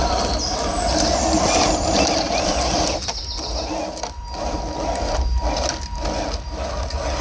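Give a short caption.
Radio-controlled rock crawler running over rough ground: a faint thin whine from its small electric drivetrain that comes and goes, with irregular clicks and crunches from the tyres and chassis on rock.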